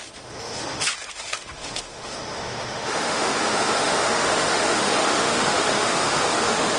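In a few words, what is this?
rushing noise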